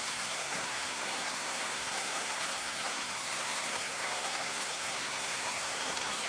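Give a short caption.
Small mountain stream running over rocks and little cascades: a steady rush of water.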